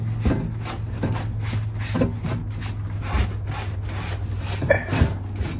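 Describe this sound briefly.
Scrubbing grime off a surface by hand: a run of short, irregular rubbing strokes over a steady low hum.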